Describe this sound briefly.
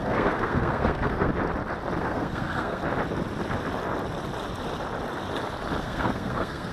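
Strong gusting wind buffeting the microphone of a cap-mounted camera: a rough, steady rumble and rush that swells and eases with the gusts.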